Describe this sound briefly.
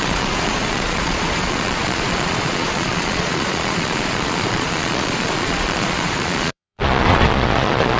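Rushing water of a mountain river running over rocks, a steady hiss.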